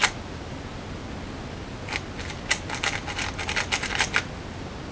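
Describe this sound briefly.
Qiyi MS 4x4 speedcube being turned fast by hand: bursts of rapid plastic clicking and clacking as the layers snap round, broken by brief pauses between move sequences.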